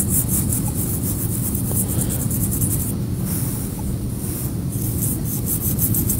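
Dirt being rubbed and brushed off a dug token coin by hand: quick, repeated soft scrubbing strokes, with a short pause about three seconds in.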